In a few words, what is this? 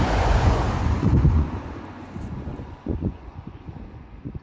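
wind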